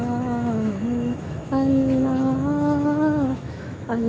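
A single voice humming long, held notes in a slow devotional chant, the same chant that elsewhere repeats "Allah". One note ends about one and a half seconds in, and a second, slightly rising note is held for nearly two seconds.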